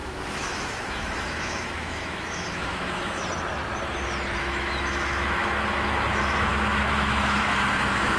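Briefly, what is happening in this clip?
Outdoor background noise.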